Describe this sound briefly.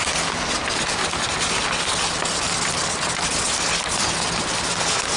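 Scratching and rubbing on paper as marks are drawn by hand.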